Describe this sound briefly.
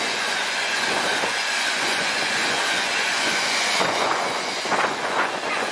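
A GB Railfreight Class 66 ('shed') diesel locomotive running loud through the station.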